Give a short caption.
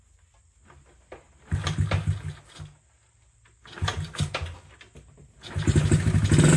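A 1970 Honda Trail 70's small single-cylinder four-stroke engine firing on its first start after a top-end rebuild.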